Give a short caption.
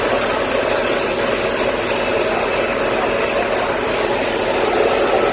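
Concrete mixer truck running steadily: a loud, even mechanical drone with a faint constant whine.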